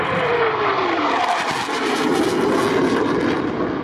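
A Eurofighter Typhoon FGR4's twin Eurojet EJ200 turbofan engines running loud as the jet passes low overhead and climbs away. A whine slides down in pitch over the first second and a half as the aircraft goes by.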